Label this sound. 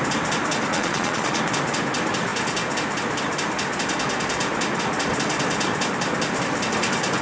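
machine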